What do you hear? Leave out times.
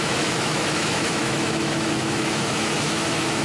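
Scania P270 street sweeper truck at work: diesel engine and sweeping machinery running with a steady hum at one pitch, and the rotating side brush scrubbing gravel and grit off the road.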